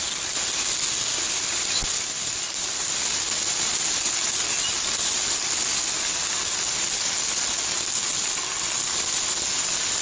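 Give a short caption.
Chopped onions sizzling in hot oil in a large metal wok-like pan.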